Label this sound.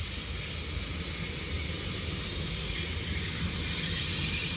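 electric locomotive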